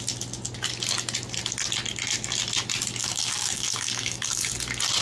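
Crinkly pink wrapper of a Sonho de Valsa chocolate bonbon being handled and unwrapped: irregular crackles with no steady rhythm.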